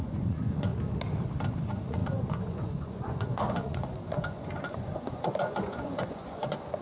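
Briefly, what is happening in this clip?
Baseballs smacking into leather gloves during a game of catch: a string of sharp pops at irregular intervals, from several pairs throwing at once.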